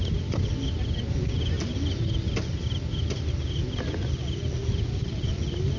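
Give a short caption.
Insects chirping in a steady, rapidly pulsing trill over a steady low rumble, with a few faint sharp clicks.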